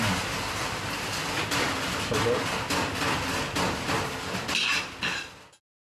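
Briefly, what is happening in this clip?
Someone eating a crisp piece of bread close to the microphone.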